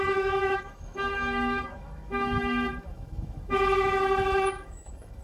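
Car horns honking in about four blasts, each under a second long, with a second, lower-pitched horn sounding along with two of them: the celebratory honking of a send-off convoy.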